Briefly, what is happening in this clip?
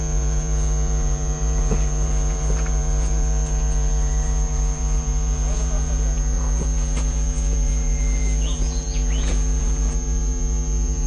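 Steady electrical mains hum: a constant low buzz with a stack of even overtones, and a thin steady high-pitched whine above it.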